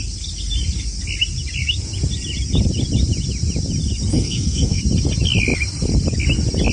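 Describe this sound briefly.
Outdoor ambience: small birds chirping repeatedly over a steady high insect drone, with an uneven low rumble underneath.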